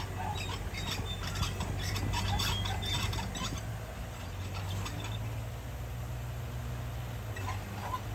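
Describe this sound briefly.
D60 crawler bulldozer's diesel engine running, with its steel tracks squealing and clanking as it moves.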